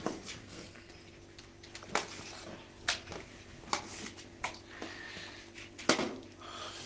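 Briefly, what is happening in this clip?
A kitchen knife cutting raw chicken on a steel tray, with irregular sharp knocks and clinks as the blade and pieces strike the metal.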